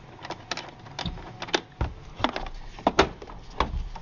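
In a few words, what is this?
power tool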